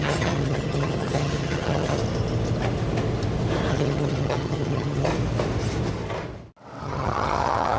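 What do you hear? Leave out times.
Diesel switcher locomotive's multi-note air horn sounding several blasts.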